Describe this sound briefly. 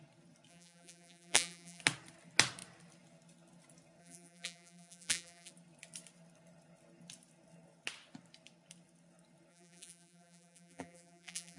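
Logs burning in a fireplace, crackling with irregular sharp pops and snaps over a faint steady low hum.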